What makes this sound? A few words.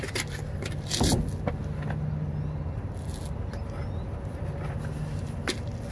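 PVC pipe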